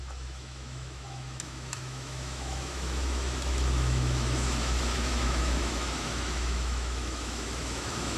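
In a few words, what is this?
background noise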